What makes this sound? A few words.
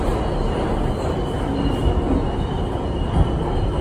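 subway train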